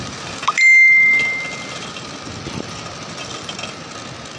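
A small bell struck once about a second in, giving a single clear ding that rings on and fades over about a second, over steady background noise.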